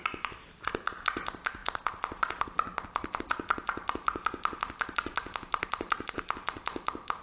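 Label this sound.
mouth clicks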